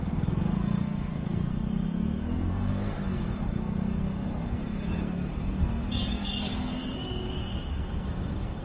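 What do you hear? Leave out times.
Steady city street traffic noise: vehicle engines running, with brief high-pitched tones sounding now and then over the rumble.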